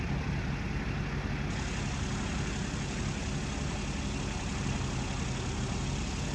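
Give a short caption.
Diesel engine of a 2001 Kobelco SK250LC long-reach excavator running steadily while the hydraulics reach the boom and arm out, with a faint hum that shifts in pitch as they move.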